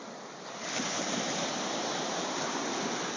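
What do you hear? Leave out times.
Small ocean waves breaking and washing up a sandy beach, the surf swelling and fading in long surges.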